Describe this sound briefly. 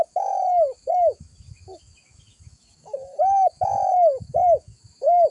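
Spotted dove (tekukur) cooing.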